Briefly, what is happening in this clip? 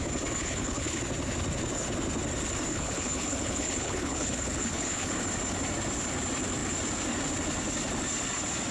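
RAF Boeing Chinook tandem-rotor helicopter flying low and coming in to a hover, its twin rotors beating with blade slap over a steady high whine from its two turboshaft engines. The noise stays loud and even.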